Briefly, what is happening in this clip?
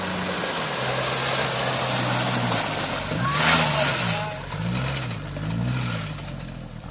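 A 4x4 SUV's engine revving up and down again and again as it churns through deep mud, wheels spinning in muddy water with splashing.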